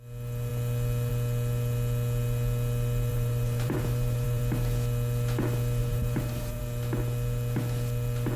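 Steady electrical mains hum, fading in just after the start. From about four seconds in it is joined by footsteps on a tiled floor, about three every two seconds.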